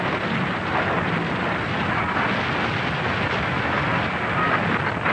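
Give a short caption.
Steady, dense rumble of a pyroclastic flow, a collapsing cloud of hot ash and boulders pouring down a volcano's slope.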